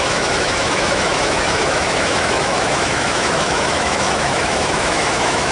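Steady rushing of a mountain stream running over rocks and ice.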